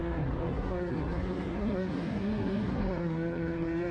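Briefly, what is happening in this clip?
Onboard sound of a Formula 2500 racing hydroplane's engine running hard, a steady high note.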